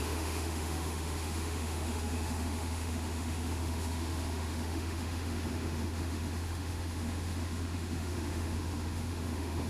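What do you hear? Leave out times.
Powertrac Euro 55 tractor's diesel engine running steadily under load as it pulls a rotavator through a flooded paddy, with a strong, even low hum.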